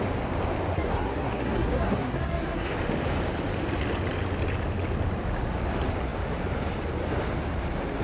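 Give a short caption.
Sea waves washing against shore rocks, with wind rumbling on the microphone.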